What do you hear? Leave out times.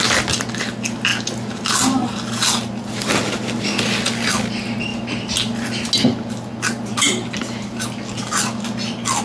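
Close-up crunching and chewing of hard, crunchy J. Higgs Cheezies hot and spicy cheese snacks, bitten off in many short, irregular crunches, with the plastic snack bag crinkling now and then. A steady low hum runs underneath.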